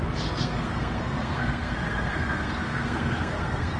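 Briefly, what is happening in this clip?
Outdoor dawn ambience: a steady low hum and hiss.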